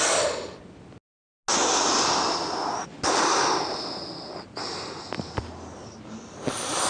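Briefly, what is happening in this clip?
Rocket blast-off and flight sound made by mouth.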